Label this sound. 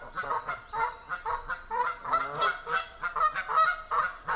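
goose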